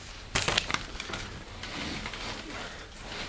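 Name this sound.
handling noise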